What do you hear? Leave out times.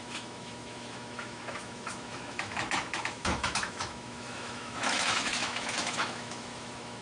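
Small wooden milk cans with screw bases clicking and tapping against a Lionel 3472 toy milk car's metal body and door as they are pushed in one by one by hand. The taps come scattered throughout.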